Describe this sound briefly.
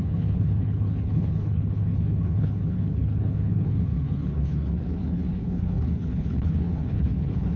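Wright Eclipse single-deck bus under way, heard from inside the passenger cabin: a steady low engine drone with road noise and body rattle.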